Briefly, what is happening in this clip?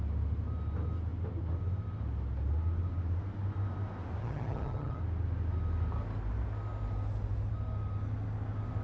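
A truck's reversing alarm beeps at an even pace over a low, steady diesel engine rumble.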